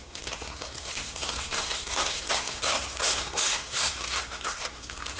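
Chef's knife sawing through a sandwich wrapped in parchment paper. The paper crinkles and crackles with each stroke, lightly at first, then in a run of about six sharper strokes a few tenths of a second apart around the middle.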